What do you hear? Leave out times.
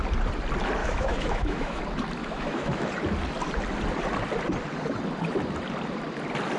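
Small waves lapping and gurgling against shoreline rocks.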